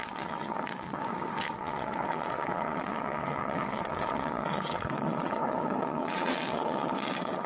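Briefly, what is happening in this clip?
Skateboard wheels rolling over paved ground: a steady rolling rumble with scattered clicks and knocks.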